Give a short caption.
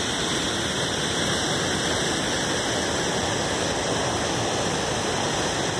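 Waterfall plunging over rock into a pool: a loud, steady rush of falling and churning water.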